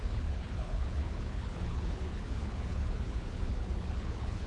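Steady rushing hiss of a steaming hot spring, boiling water welling up and running out between rocks, with a deep rumble underneath.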